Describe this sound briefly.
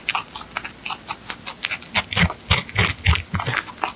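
A lionhead–Dutch mix rabbit biting and chewing a whole cucumber: crisp, wet crunches in irregular bouts with short quiet pauses between.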